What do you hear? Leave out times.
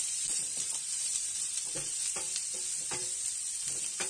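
Diced onion sizzling steadily as it fries in oil in a nonstick frying pan.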